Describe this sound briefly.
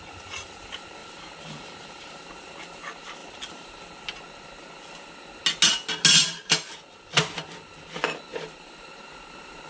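Thin sheet-metal chip guards knocking and clinking against the metal knee of a Bridgeport milling machine as they are handled and set in place.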